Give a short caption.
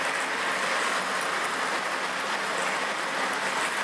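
Steady din of diesel locomotives and passenger trains standing under a covered station trainshed, with faint steady hums running through it.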